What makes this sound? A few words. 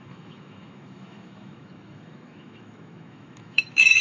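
cat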